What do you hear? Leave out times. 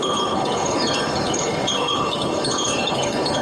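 Koshi chime, a bamboo tube with tuned metal rods struck by an inner clapper, swung by hand on its cord. It rings in a continuous run of overlapping bright tones over a steady background rush.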